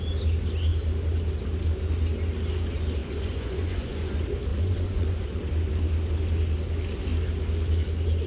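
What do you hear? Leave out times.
A boat's MerCruiser 7.4-litre V8 inboard engine idling with a steady low rumble, moving the boat slowly forward.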